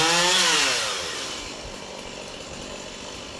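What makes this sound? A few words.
power tool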